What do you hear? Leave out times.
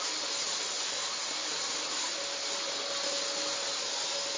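Makita DSL801Z cordless long-reach drywall sander running steadily against a plastered wall, a constant motor whine under the hiss of the sanding pad and its dust-extraction suction.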